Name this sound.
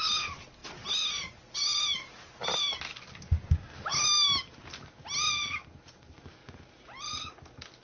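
kitten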